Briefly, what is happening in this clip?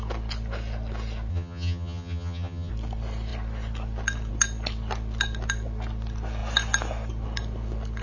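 Close-miked eating: chewing and crunching.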